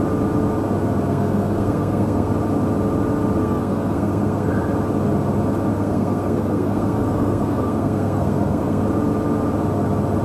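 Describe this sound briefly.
A steady mechanical hum holding several fixed tones, unchanging throughout.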